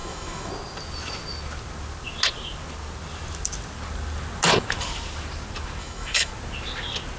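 Three sharp clicks, the middle one loudest, as a steel gear cable is threaded to a Shimano Tourney rear derailleur. Faint bird chirps sound in the background.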